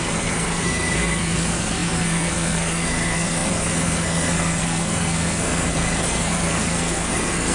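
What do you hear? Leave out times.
Helicopter in flight heard from inside its cabin: loud, steady engine and rotor drone with a constant thin high whine over a rushing noise.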